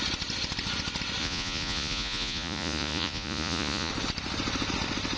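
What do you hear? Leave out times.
Homemade belt-driven circular saw ripping a teak log lengthwise, the blade cutting steadily through the wood over the constant running of the stationary diesel engine that drives it.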